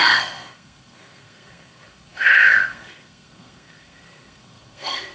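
A woman breathing out hard during dumbbell side bends: three short, breathy exhalations about two and a half seconds apart.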